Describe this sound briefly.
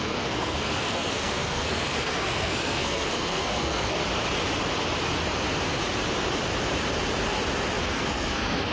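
Steady rush of water pouring over the dam and the rocks below it.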